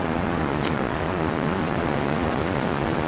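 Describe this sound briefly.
Steady wash of ocean surf on a wide, flat beach, with faint, sharp ticks scattered through it.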